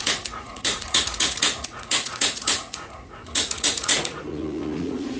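Handheld chiropractic adjusting instrument tapping along the back of the neck: a quick run of sharp clicks, about five a second, that stops about four seconds in.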